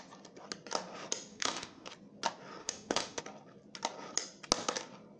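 Fingerboard deck and wheels clacking against a wooden tabletop and a homemade ledge: a string of about a dozen sharp taps and clacks, with one heavier knock about four and a half seconds in.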